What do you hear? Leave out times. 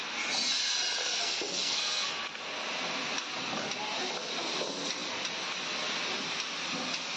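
Semi-automatic tin capping machine running: a loud, steady mechanical din from its rotary table and capping head, with occasional light knocks.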